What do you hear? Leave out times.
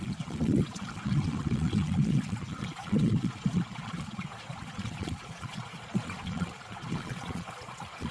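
Small creek trickling and gurgling over a shallow riffle among ice and stones.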